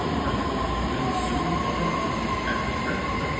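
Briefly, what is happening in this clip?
Kobe Municipal Subway train running into an underground station platform and slowing to a stop: a steady rumble of wheels on rail with a high whine, and a lower tone that slides down as it slows.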